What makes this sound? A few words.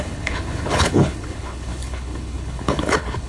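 plastic wrap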